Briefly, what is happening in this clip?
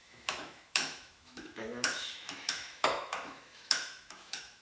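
A metal spoon clinking against the inside of a small drinking glass as eggnog is stirred.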